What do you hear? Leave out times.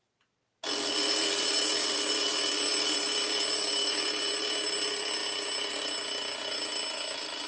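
Early-1900s Seth Thomas clock (89E movement).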